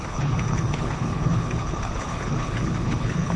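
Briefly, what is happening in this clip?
City street ambience: a steady low rumble of traffic, with faint footsteps ticking on the pavement.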